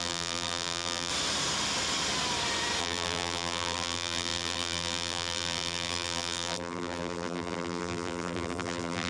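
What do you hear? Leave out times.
Husqvarna T542i top-handle two-stroke chainsaw running at high revs while cutting into a poplar trunk, its pitch wavering under load.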